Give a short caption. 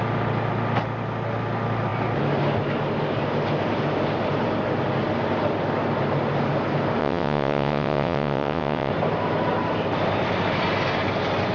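Steady rumble of fire apparatus engines and pumps running at a large working fire.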